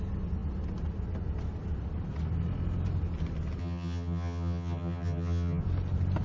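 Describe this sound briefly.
Vehicle engine running steadily at low speed, heard from inside the cab, as it drives slowly across a grassy field.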